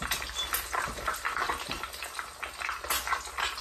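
Eggs frying on low heat in bacon fat under a pan lid, the fat crackling with irregular sharp pops.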